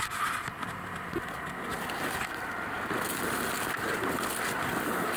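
Footsteps crunching through dry leaf litter, with brush and thin stems scraping past: a person walking steadily through woodland undergrowth.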